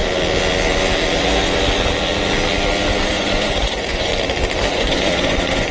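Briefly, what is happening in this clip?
Yamaha RX-King's two-stroke single-cylinder engine running under way, its revs rising and falling as the rider opens and eases the throttle, with wind buffeting the microphone.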